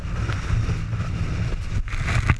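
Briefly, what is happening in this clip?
Wind buffeting the microphone of a chest-mounted camera on a windsurfer planing at speed, a loud steady rumble over rushing water and spray, with many short knocks as the board runs over chop.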